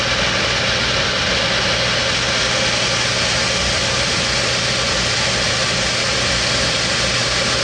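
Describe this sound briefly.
Steady machine noise.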